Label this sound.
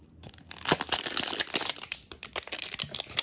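plastic wrapper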